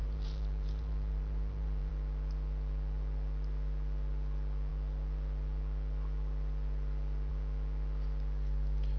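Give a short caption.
Steady electrical mains hum with a faint hiss.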